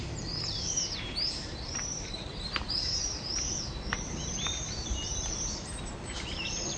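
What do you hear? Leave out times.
Small birds chirping busily outdoors.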